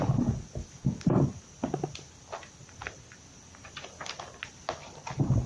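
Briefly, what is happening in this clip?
Hands lathering slightly soaked bars of laundry soap and a sponge in a basin of thick foam, the wet lather squishing in irregular bursts with short sharp clicks between pauses.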